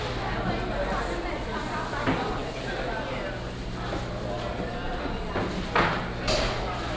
新竹市公有竹蓮零售市場, Hsinchu City - Public retail market
Walking in the traditional market, Public retail market, traffic sound, vendors peddling, Binaural recordings, Sony PCM D100+ Soundman OKM II
21 September, 07:22